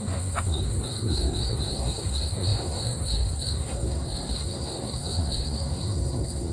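Rainforest insect chorus: a steady high-pitched drone, joined from about half a second in by a run of short repeated chirps at about three a second that stops near the end.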